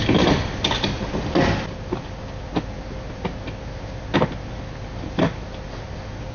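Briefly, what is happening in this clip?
Scattered light clicks and metallic taps of small hardware, bolts and a hand tool, being handled.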